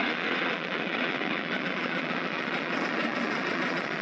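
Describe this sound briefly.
Soil compaction roller working over loose crushed rock.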